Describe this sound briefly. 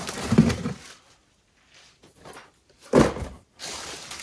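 Stiff plastic blister packaging of a Milwaukee M12 battery-and-charger kit being handled and pried open: a quick run of clicks, crackles and crinkling.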